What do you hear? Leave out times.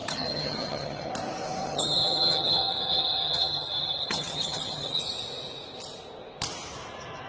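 Sharp thumps at irregular intervals, about nine in all, echoing in a large hall.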